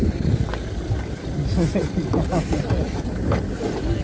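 The 1997 Toyota Cresta's boot lid is unlocked and opened, with short clicks of the lock and latch, the clearest near the end. Under it run a steady low rumble and faint background voices.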